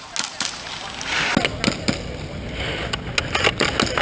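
A string of irregular sharp clicks and knocks, about a dozen in a few seconds. A faint high whine joins about one and a half seconds in.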